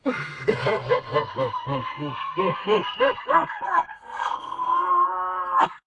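A man's deep, hearty laugh, a run of 'ha's at about four a second, ending in one long drawn-out held cry that rises slightly and cuts off suddenly.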